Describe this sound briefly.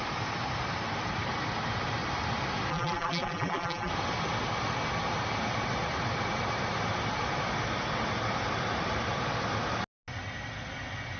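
Steady rushing noise of a Bombardier CRJ regional jet's flight deck in cruise: airflow and engine noise with a low hum underneath.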